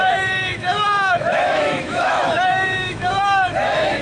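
A crowd of men chanting a protest slogan in unison, with loud, rhythmic, repeated shouts.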